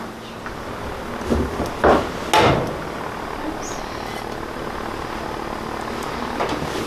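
Two sharp knocks about half a second apart, then a steady sizzle as bacon strips are laid into a hot cast-iron skillet.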